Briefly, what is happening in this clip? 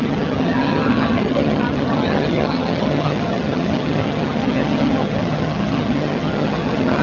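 Indistinct chatter of several people's voices over a steady low rumble.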